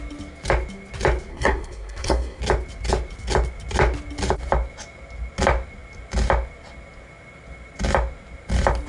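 Kitchen knife slicing an onion thinly on a plastic cutting board: a series of sharp knocks of the blade on the board, about two a second, then a pause and two more knocks near the end.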